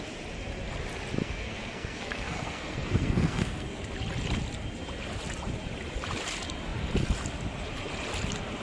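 Wind buffeting the microphone outdoors, a steady low rumble with a stronger gust about two and a half seconds in.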